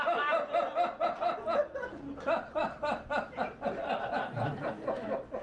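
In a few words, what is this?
audience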